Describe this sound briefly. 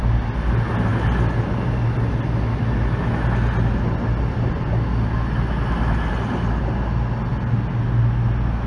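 CrossCountry Voyager diesel multiple unit running into the platform and past close by, its underfloor Cummins diesel engines making a steady low drone.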